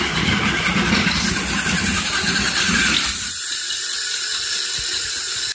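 Battery-driven Plarail toy trains running on plastic track: a motor whirr with the rattle of the cars on the rails. The low rumble drops out about three and a half seconds in, leaving a higher hiss, and the sound cuts off abruptly near the end.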